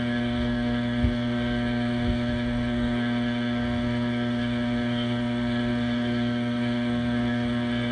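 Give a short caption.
Steady droning hum of a generator, several pitches sounding together and holding level, which the uploader blames for the spoiled audio.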